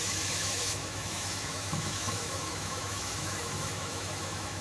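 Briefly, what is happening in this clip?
Jalebi batter frying in hot oil in a frying pan, a steady sizzling hiss as the spirals are piped in, over a steady low hum.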